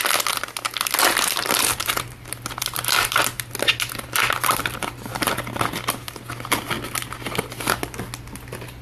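A foil trading-card pack wrapper crinkling and tearing as it is ripped open by hand: a run of irregular crackles that dies down near the end.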